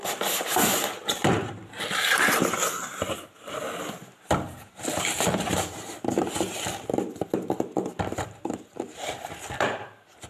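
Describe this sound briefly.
A cardboard shipping box being opened and handled: irregular scraping, rustling, tearing and knocks of cardboard and packaging.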